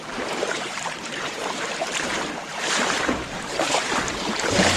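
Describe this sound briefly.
Small waves washing against a gravel shore in uneven swells, with wind.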